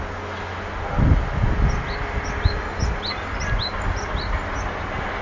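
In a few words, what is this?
birds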